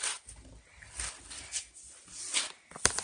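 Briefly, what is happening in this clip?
Bubble wrap and a bath mat being handled, crinkling and rustling.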